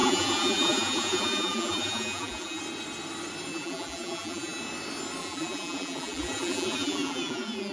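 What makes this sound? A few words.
mixer grinder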